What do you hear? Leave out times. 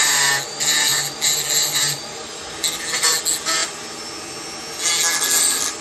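Handheld rotary tool with a cutting disc cutting through a hard black plastic panel: the motor runs steadily and gives repeated bursts of harsh grinding each time the disc bites, its pitch falling under load in the first cuts.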